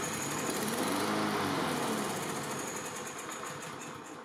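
Briggs & Stratton single-cylinder lawn mower engine running on fuel dripped into the spark plug hole. Its pitch rises and falls in the first couple of seconds, then it slowly loses power and dies near the end. This is the mower's fault of starting but not staying running: the carburetor is not keeping it fed.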